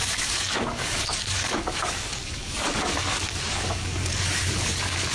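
A boat's engine running with a steady low hum under a constant hiss of wind and water.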